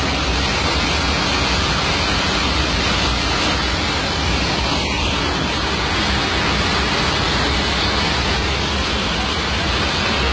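Loud, steady rushing of air and engine noise inside an airliner cabin with a door open in flight: the roar of a depressurised cabin.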